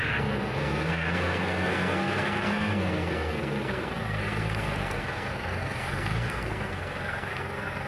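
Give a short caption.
Loaded pickup truck's engine revving up and down as it pulls through deep, rutted mud.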